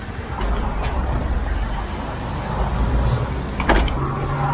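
The manual tailgate of a Skoda Enyaq being pulled down and shut, closing with a single thud about four seconds in, over a steady low rumble.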